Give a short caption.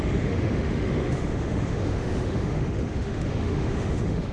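Steady rush of water from a dam's open spillway and the churning river below it, with wind buffeting the microphone.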